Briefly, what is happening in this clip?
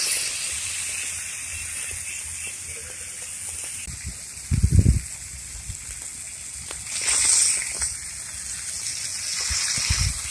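Masala-coated fish sizzling as it fries on a black iron griddle, with a metal spatula scraping and knocking against the pan.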